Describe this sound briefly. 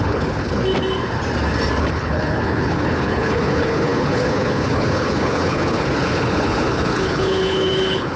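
Motorcycle engine running with road noise while riding in city traffic.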